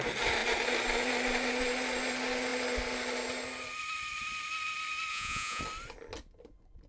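Magic Bullet personal blender running as it purées avocado with milk and sugar into a shake. About four seconds in, its low hum gives way to a higher whine that rises slightly, and the motor stops about six seconds in.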